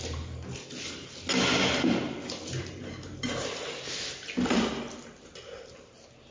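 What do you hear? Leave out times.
Stainless steel plates and bowls clinking and scraping as rice is eaten by hand.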